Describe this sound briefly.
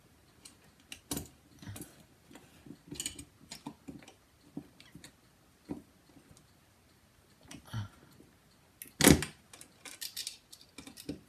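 Ceiling fan parts and small hardware being handled: irregular clicks, clinks and light knocks.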